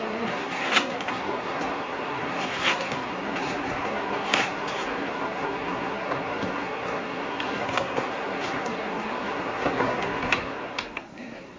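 Small sheets of paper being handled and pressed down on a desk tray: a few light taps and rustles, about five, over a steady background hiss.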